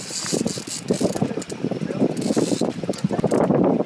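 Fishing reel ratcheting in rapid, dense clicks as line moves on a hooked mahi-mahi, with two short spells of higher hiss and the loudest clicking near the end.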